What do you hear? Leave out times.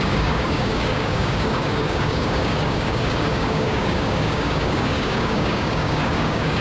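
New Holland CR9060 combine harvester running steadily while harvesting corn.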